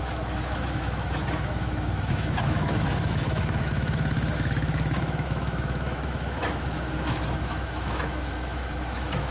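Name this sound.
excavator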